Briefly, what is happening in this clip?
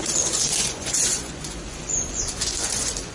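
A cast net rustling on gravel, with small fish caught and struggling in the mesh: about eight brief, scattered rustling flaps.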